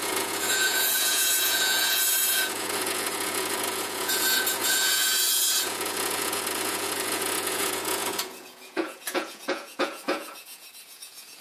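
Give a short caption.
Horizontal water-fed grinding wheel running with a steady motor hum while the steel bolster of a Wüsthof chef's knife is pressed against the abrasive stone to grind it away.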